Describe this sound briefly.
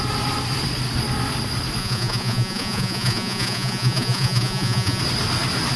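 Passenger train running, heard from an open coach doorway: a steady rumble of wheels on the rails and coach running noise.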